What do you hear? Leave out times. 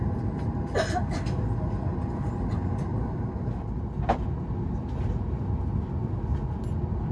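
Steady low rumble inside the cabin of a Boeing 737-8 MAX airliner.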